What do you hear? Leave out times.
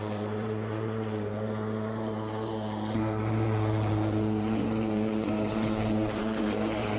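Battery-electric Mowrator S1 remote-control lawn mower running.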